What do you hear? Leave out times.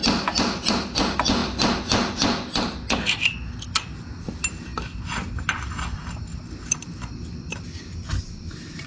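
Hand tools working on a tractor's brake actuator linkage.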